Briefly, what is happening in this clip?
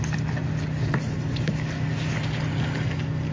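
Small plastic clicks and taps as a wiring connector is handled and pushed onto a camshaft position sensor, over a steady low hum.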